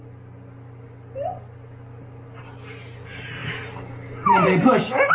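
Siberian husky in labor whimpering during a contraction: a short rising whine about one and a half seconds in, then a loud, wavering high-pitched cry near the end.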